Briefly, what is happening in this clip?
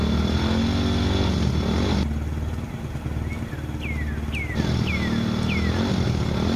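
A toy RC pickup's sound module playing a multi-tone telolet horn tune in two long passages, over a steady low engine hum. Between the passages the electric drive motor whines up and down as the truck moves.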